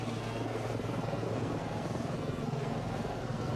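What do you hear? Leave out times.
Sikorsky S-76 twin-turbine helicopter lifting off and climbing overhead, with a steady low rotor hum under loud turbine and blade noise whose pitch glides as it passes.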